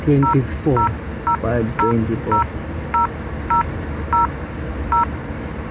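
Touchscreen of a QCY F11 Plus mirror dashcam beeping with each tap while the clock time is keyed in: about a dozen short, identical two-tone beeps, roughly one every half second to a second.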